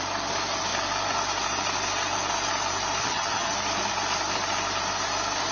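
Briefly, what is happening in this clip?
Steady, unchanging hum and whir of a 50 W CO2 RF laser marking machine running while it marks wood.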